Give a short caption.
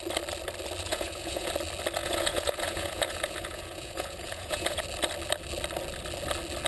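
Mountain bike riding over a lane and woodland dirt trail, heard through a handlebar-mounted GoPro.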